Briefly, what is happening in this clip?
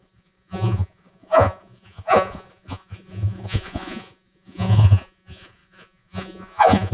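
Two golden retrievers play-growling at each other, with short barks and yips mixed in.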